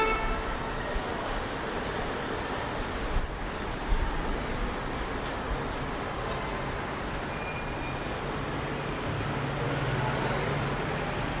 to stand at the balcony in Naples, TNT squat - March 2005
Naples, Italy